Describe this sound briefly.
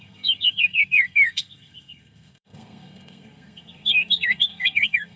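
Common iora (cipoh) singing.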